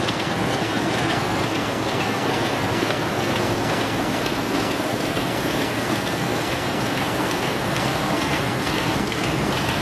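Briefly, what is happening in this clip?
Manroland Roland 708 eight-colour sheetfed offset press running in production.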